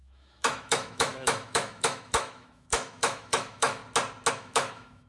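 A hammer strikes a socket used as a driver, pressing a U-joint bearing cap into a Jeep drive shaft yoke. It is a quick run of sharp metal blows, about four a second, with a short pause in the middle and one last blow near the end.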